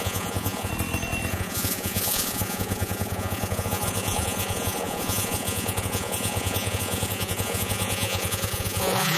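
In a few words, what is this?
chainsaw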